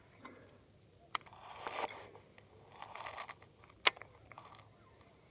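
Baitcasting reel worked during a cast: a small click, a short whirr, a second whirr, then a loud sharp click a little past three and a half seconds in.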